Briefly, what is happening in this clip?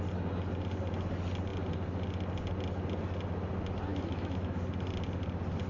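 Inside a moving KiHa 121 diesel railcar: a steady low drone from the diesel engine and running gear over rumbling rail noise.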